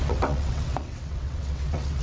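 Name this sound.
engine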